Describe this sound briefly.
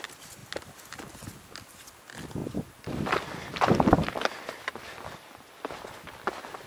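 Hiking boots stepping and scuffing on a rocky, gravelly mountain trail at an uneven walking pace.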